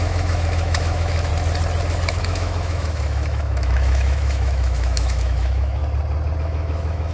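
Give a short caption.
Diesel machinery running steadily: a forestry tractor's engine drones at a low, even pitch.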